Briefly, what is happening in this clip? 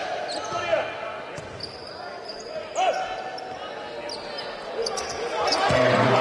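Court sound of an indoor basketball game: a basketball bouncing on the hardwood floor and sneakers squeaking, over the murmur and voices of the crowd in a large hall.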